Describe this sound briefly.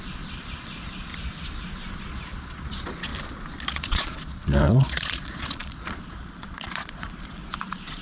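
Irregular clicks, knocks and rustles of hands working long-nose pliers to unhook a small bass, with fishing gear bumping on the plastic kayak hull.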